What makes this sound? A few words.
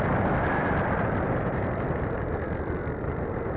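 RC plane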